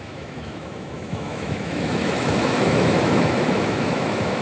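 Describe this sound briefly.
Small waves breaking and washing up a sandy beach.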